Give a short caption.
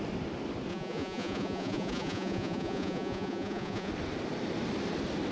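Surf washing onto a sandy beach in a steady, unbroken rush, with wind rumbling on the microphone.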